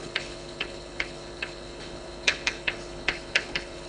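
Chalk tapping and clicking on a blackboard as a diagram is written: a string of sharp taps, spaced out at first and coming quicker in the second half, over a steady hum.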